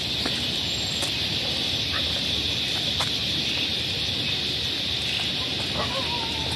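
Steady, high-pitched chorus of insects at dusk. A few faint clicks are heard, and a brief, faint wavering bird call comes about five and a half seconds in.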